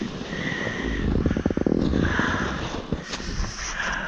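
Snowboard sliding over tracked snow: a continuous hiss and scrape from the board, with a brief rapid chattering rattle about one and a half seconds in.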